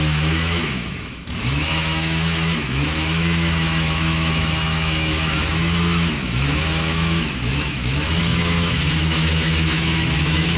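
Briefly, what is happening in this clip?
Chainsaw running continuously, its pitch dipping and climbing back again and again.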